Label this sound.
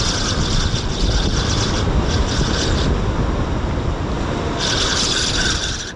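wind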